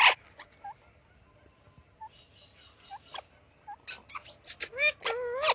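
Orange-winged Amazon parrot calling: a loud harsh call right at the start, a few faint chirps, then a quick series of sharp high squeaks about four seconds in, followed by a run of wavering, pitched squawks near the end.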